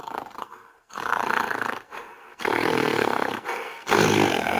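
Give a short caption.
Gorilla calling: a quick run of short panting calls.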